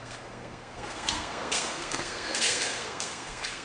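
Soft, irregular rustling swishes from a handheld camcorder being carried and handled while the person walks, with faint steps.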